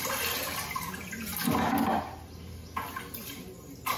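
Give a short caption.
Water splashing and pouring over cut mutton bones as they are washed, with a few short sharp knocks.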